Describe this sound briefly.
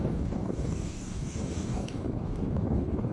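Wind buffeting the microphone of a camera on a moving bicycle: a steady, loud, low rumble with a few faint knocks from the ride over brick paving.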